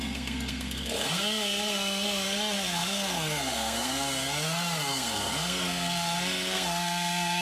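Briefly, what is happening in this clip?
Two-stroke gas chainsaw cutting a notch into a palm trunk.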